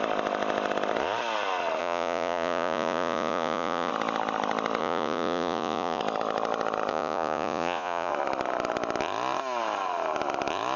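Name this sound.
chainsaw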